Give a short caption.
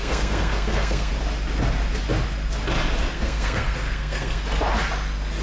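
Dull thuds of a body landing on foam judo mats during tumbling exercises.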